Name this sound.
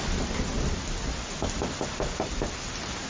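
rain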